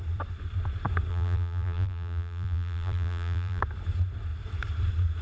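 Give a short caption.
Wind buffeting a boom-mounted action camera's microphone in a steady, heavy low rumble while a windsurf board planes.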